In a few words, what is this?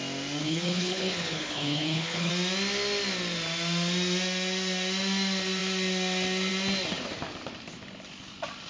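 chainsaw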